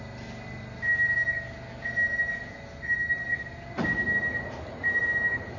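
Metro train's door-closing warning: a high beep sounding six times, about once a second, with a sharp knock about three and a half seconds in and a louder bang near the end as the sliding doors shut.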